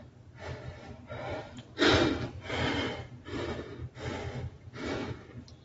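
A man's faint, repeated breaths, about one a second, the strongest about two seconds in.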